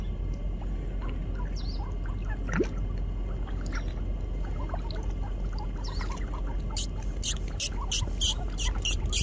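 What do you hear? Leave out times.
Mallard ducks dabbling and feeding in a shallow rock pool: faint splashing and small clicks of bills working the water.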